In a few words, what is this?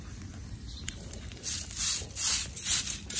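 broom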